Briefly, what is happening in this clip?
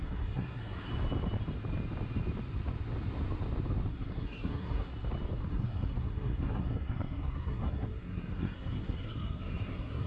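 Royal Enfield Himalayan's single-cylinder engine running as the motorcycle pulls away and rides along a highway, with wind noise on the mic and other motorcycles and trucks in the traffic.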